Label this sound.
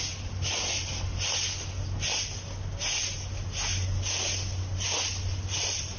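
broom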